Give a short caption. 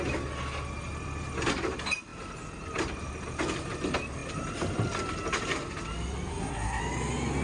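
Mack automated side-loader garbage truck at work: the diesel engine runs throughout while the hydraulic arm lifts and tips a wheeled trash cart.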